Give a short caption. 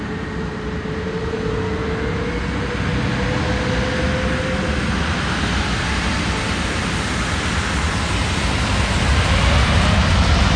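Airbus A330neo's Rolls-Royce Trent 7000 turbofans running as the airliner taxis on the runway: a steady jet hum and whine.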